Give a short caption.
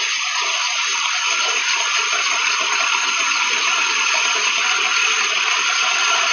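Homemade helicopter's small engine and rotor running with a loud, steady mechanical rattle, the engine speed rising and falling at times.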